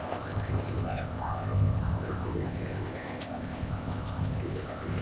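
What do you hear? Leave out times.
Fairground din: a babble of crowd voices over a steady low machine hum from the rides.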